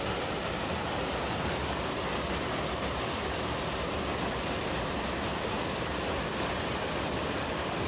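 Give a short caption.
Twin small waterfalls of a mountain stream pouring over boulders into a rocky pool: a steady rush of water.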